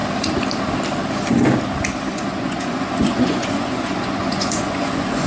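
Eating at the table: chewing and fingers squishing rice and pork on a plate, with small clicks and one short, louder low thump about one and a half seconds in, over a steady low hum.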